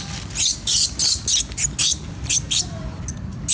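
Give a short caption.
Long-tailed macaque giving shrill, high-pitched squeals in short bursts.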